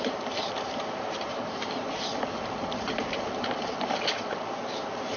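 Steady hiss with a few sharp clicks as a sewer inspection camera's push cable is fed down the drain line.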